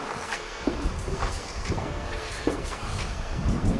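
Wind buffeting the microphone, an uneven low rumble, with a few faint light knocks.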